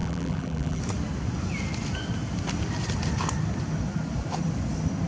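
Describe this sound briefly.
Outdoor ambience.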